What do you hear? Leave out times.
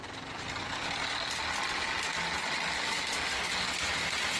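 Postwar Lionel O gauge locomotives with Pullmor motors running on three-rail track under Variac power.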